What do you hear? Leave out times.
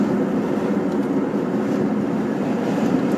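Steady rushing noise inside a moving car's cabin, road and wind noise while driving through a dust storm.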